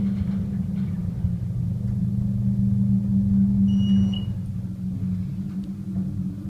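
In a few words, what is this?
elevator motor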